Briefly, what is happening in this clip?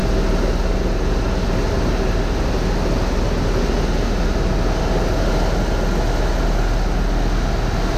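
Helicopter in flight heard from inside its cabin: a loud, steady drone of rotor and turbine with a constant whine, unchanging throughout.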